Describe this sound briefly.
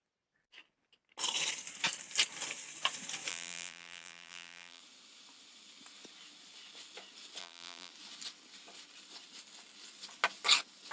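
Food frying in hot coconut oil in an aluminium kadai.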